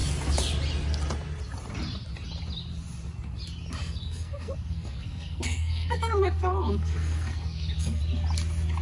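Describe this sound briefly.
A horse crunches hay as it pulls at a hay bag, over a steady low hum.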